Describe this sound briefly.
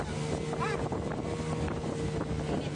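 Motorboat engine running steadily with the boat under way, its even drone joined by wind buffeting the microphone.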